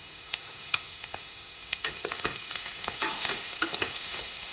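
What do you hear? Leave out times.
Boiled egg pieces frying in gingelly oil in a steel pan, sizzling, while a perforated steel spatula stirs and scrapes against the pan with many quick clicks and taps.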